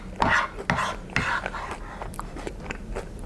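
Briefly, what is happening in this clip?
Close-miked mouth sounds of a person chewing a mouthful of fried ice cream.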